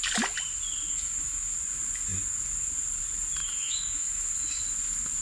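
Steady high-pitched drone of insects. A brief falling-pitched sound comes about a third of a second in, and a few short high chirps follow later.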